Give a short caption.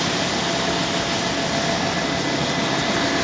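Jet airliner engines running: a steady rumble and hiss with a faint high whine.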